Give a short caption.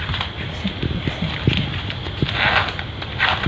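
Fresh green leaves crinkling and soft clicks as a leaf-wrapped rice cake is handled and tied with string.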